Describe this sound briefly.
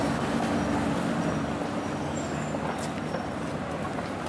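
Street traffic: cars driving past on a narrow street, over a steady traffic rumble.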